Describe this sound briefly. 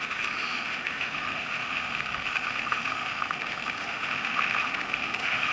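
Mountain bike rolling fast down a gravel forest road, heard through the action camera's case: a steady rush of tyre noise on gravel and rattling vibration that grows louder as the bike picks up speed.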